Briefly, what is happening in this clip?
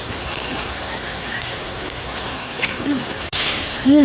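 Steady high-pitched insect chorus of crickets or cicadas, holding two even tones throughout.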